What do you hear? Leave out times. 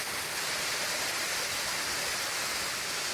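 Waterfall spilling down a rock face into a pool: a steady rush of falling water.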